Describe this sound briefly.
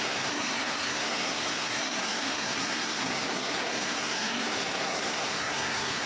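Vax VCU-03C commercial upright vacuum cleaner running on carpet, a steady rushing hiss.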